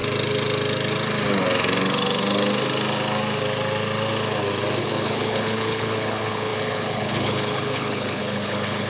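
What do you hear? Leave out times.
A small engine running steadily with a few pitch dips.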